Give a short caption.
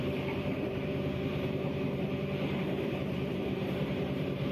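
Diesel railcar (KRD diesel multiple unit) running steadily at speed, heard from inside the passenger car: a steady engine drone with several pitched tones, under a rushing hiss of the moving train.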